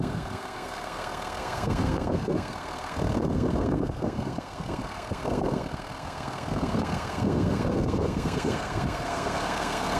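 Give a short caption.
1982 White 2-85 tractor's six-cylinder diesel engine running, with the Leon loader raising the bucket.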